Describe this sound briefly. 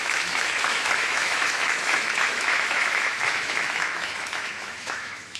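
Audience applauding.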